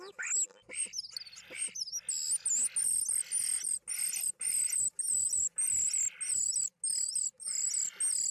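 Male common starling singing: a few varied gliding whistles, then a rapid even series of high squeaky notes with a harsh buzz beneath, a little over two a second.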